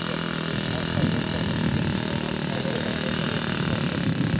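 An engine running steadily, a continuous drone without breaks.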